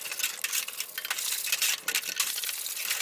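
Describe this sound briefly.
A wire brush scrubbing rusty air-compressor parts in a basin of soapy water: rapid scratchy strokes in spells, with short pauses and clinks of metal parts against the metal basin.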